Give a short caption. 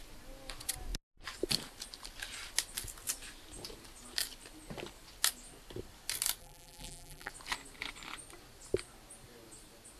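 Knife peeling the skin off green bananas: scattered small scrapes, snaps and tearing clicks.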